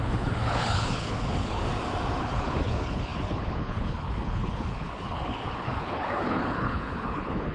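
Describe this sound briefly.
Steady road-vehicle rumble with wind on the microphone, with engine tones rising and falling a few times.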